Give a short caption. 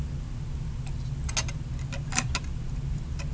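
Hand-soldering pins on a circuit board with iron and solder wire.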